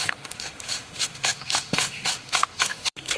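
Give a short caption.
Kitchen knife scraping the rough outer skin off a raw beef tongue in a plastic basin.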